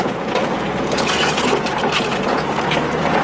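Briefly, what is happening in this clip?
4x4 crawling over a rutted dirt track, heard from inside the cabin: the engine runs steadily under a stream of irregular rattles and knocks from the body as the wheels go over bumps.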